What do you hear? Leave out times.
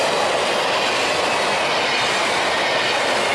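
A long freight train rolling past at steady volume: the continuous clatter of railcar wheels on the rails, with faint wavering wheel squeal above it.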